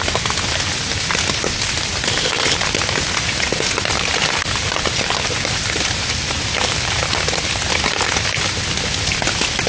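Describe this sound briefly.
Rain falling in a forest.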